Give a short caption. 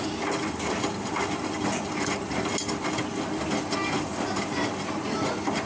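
Miele Distinction 3000 front-loading washing machine tumbling a small cotton load in its main wash: the drum motor runs steadily while the wet laundry thuds and sloshes with irregular clicks.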